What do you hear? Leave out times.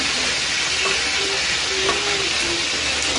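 Pieces of boiled adobo chicken frying in hot cooking oil in a wok: a steady sizzle.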